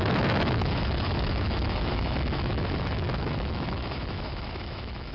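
UH-60L Black Hawk helicopter in low-level flight, heard from inside the cabin: a loud, steady drone of its turbine engines and rotor, with wind buffeting the microphone. The sound starts to fade near the end.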